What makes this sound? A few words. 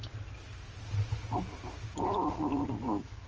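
mouth sounds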